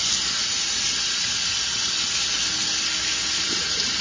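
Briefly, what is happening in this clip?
Kitchen faucet running steadily into a stainless steel sink, the stream splashing over bass fillets being rinsed by hand under it.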